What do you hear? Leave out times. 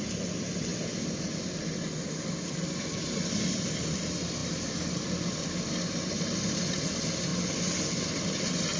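Kubota DC-105X combine harvester running steadily while cutting rice, its engine hum growing louder as it comes closer.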